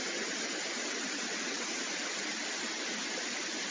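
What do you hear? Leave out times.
Tiered waterfall carrying a heavy flow of water, falling over rock ledges in a steady, even rush.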